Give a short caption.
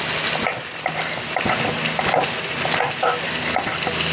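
Knife cutting a chile güero into rings on a wooden cutting board.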